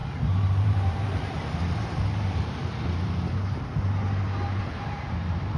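Road traffic passing: a steady low rumble of car engines and tyres that swells and fades.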